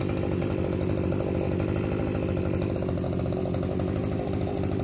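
Makita MEM2610U brush cutter's small two-stroke engine idling steadily.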